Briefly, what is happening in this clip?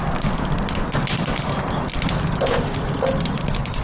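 Firewood crackling and popping as it burns in a clay tandoor, with dense sharp crackles over a steady low rush; wooden blocks knock several times as they are handled and dropped into the fire.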